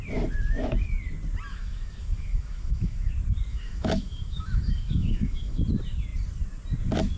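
Small birds chirping and warbling in short phrases over a steady low rumble, with two sharp clicks, about four and seven seconds in.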